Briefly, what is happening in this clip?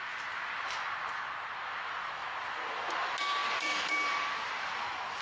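Metal knocks and clicks as a new brake disc is seated on a van's rear hub, over a broad hiss in the first part.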